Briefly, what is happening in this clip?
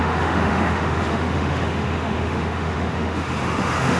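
Road traffic.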